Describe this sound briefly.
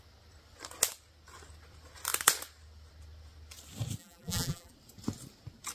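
Scattered sharp cracks, clicks and knocks of wood and camp gear being handled while a campfire is got ready.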